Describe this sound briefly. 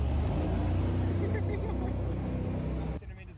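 Jet boat running at speed.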